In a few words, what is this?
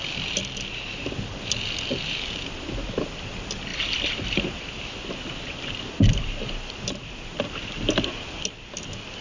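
fishing reel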